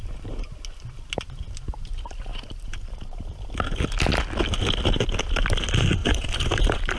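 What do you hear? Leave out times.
Underwater sound heard through a waterproof camera housing: water churning and gurgling around the camera, with knocks and clicks and several louder rushes of water.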